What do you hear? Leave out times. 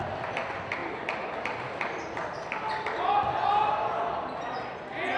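A basketball being dribbled on a hardwood gym floor over the hubbub of a crowd in a large gym.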